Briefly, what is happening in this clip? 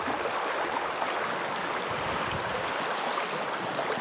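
Shallow spring creek flowing fast over weed beds, a steady, even rush of water.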